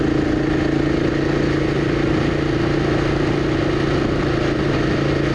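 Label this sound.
motorcycle engine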